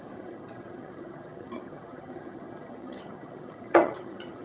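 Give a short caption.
Bowls and utensils clinking while ingredients are mixed in a bowl: a few faint taps.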